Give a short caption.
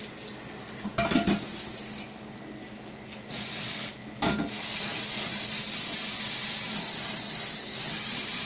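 Kitchen tap running water onto a hot metal pot in a stainless-steel sink, sending up steam.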